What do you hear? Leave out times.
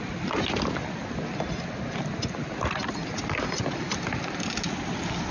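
Mountain river water rushing steadily over rocks, with a few sharp clicks and knocks scattered through it.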